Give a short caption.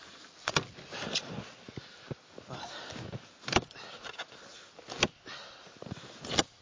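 An axe chopping into a dry, dead log.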